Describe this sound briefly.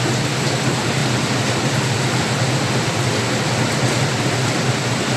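Heavy rain falling steadily, a dense even hiss.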